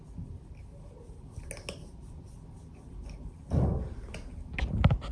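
A hand handling a cat up close: soft rustling of fur and skin with scattered light clicks, loudest about four and then four and a half seconds in.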